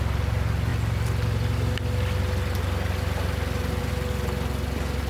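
Toyota forklift's LPG engine idling steadily, with a single sharp click about one and a half seconds in.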